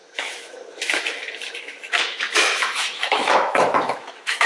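Irregular crinkling and rustling of a food package being handled, with short sharp crackles. Near the end a sudden louder sound with a steady high tone cuts in.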